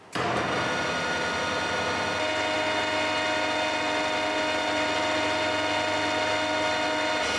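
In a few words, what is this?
lathe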